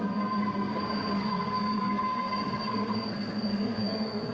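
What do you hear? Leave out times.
Electric passenger train of the Rhaetian Railway's Bernina line running slowly around a tight curve, its wheels squealing against the rails. Several thin high tones come and go over a steady low rumble, and the highest squeal holds for most of the first two-thirds.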